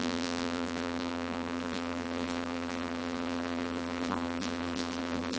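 Steady low hum with a fainter higher tone above it, with faint scattered taps of footsteps on a wooden floor as a group walks around.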